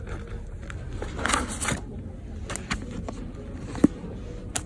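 Hardcover books being handled on a display table: a rustling slide about one and a half seconds in, then a few light knocks, the sharpest about four seconds in, as a book is picked up against the others. A low steady hum runs underneath.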